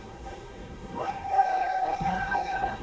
Wurde nach einer Minute von dem Platzt gewiesen.
Rue de Essarts, Dakar, Senegal, 24 May 2004